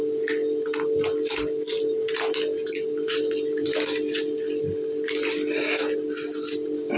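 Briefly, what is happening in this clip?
A deck of playing cards being torn in half by hand: repeated crackling and crunching of the card stock as it gives way.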